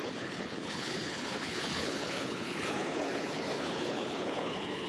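Propeller engine of a small single-engine aerobatic plane running as it flies overhead, its sound swelling and brightening about a second in as it passes.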